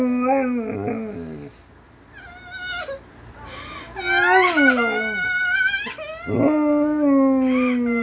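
German Shepherd whining in drawn-out cries that slide in pitch, reacting to recorded human crying. There are several in a row, with a long cry falling in pitch near the end.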